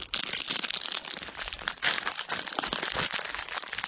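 Continuous dense crackling and rustling: a rapid run of fine clicks close together.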